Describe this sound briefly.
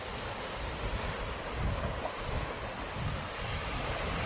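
Wind buffeting the microphone over the rush of surf on a sandy shore.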